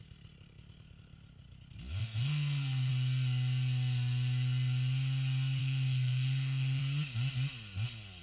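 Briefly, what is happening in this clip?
Chainsaw cutting into a tree: after a low steady rumble.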